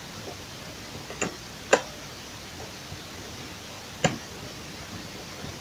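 A few faint, sharp plastic clicks a second or two apart, the loudest about one and a half seconds in, as rubber bands are hooked over the pegs of a plastic band loom; otherwise near silence.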